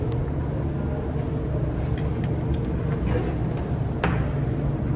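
Steady low hum of commercial kitchen machinery, with one sharp knock about four seconds in.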